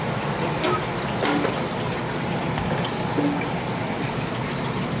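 Aquarium filter water trickling steadily, with two short sharp knocks about one and one and a half seconds in.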